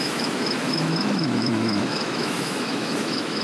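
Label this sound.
insect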